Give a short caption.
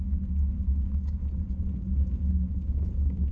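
Steady low rumble from a vehicle riding along a rough dirt track, with scattered knocks from bumps.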